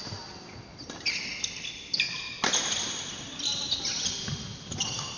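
Badminton rally: sneakers squeaking on a wooden court floor in short, high squeals, with sharp racket hits on the shuttlecock, the loudest about two and a half seconds in.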